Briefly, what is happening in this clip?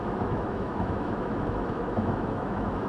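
Car driving across the Golden Gate Bridge, heard from inside the cabin: steady road and wind noise.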